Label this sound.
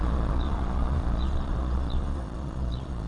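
bird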